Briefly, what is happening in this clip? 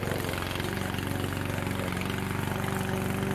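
Engine of a Vigorun VTC550-90 remote-control tracked lawn mower running steadily under load as it cuts through long, rough grass.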